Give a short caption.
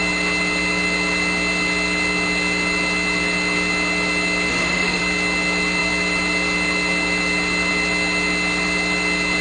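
Steady electrical hum made of several fixed tones, low and high, over a faint hiss. It is the line noise of an open audio feed between voice calls.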